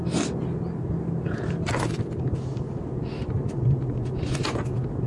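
Pens being handled on a desk: three short sharp clicks or taps, about a half, two and four and a half seconds in, the last the loudest, over a low steady room hum.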